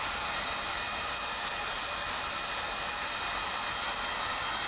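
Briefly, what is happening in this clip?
A few handling clicks.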